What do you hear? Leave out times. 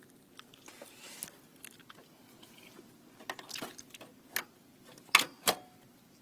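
Irregular clicks, taps and knocks of a graphics card being handled and lined up against the expansion slot and metal chassis of an HP Z400 desktop, a few of them sharper than the rest.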